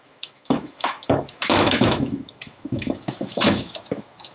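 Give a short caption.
A front door and a glass storm door being opened and handled.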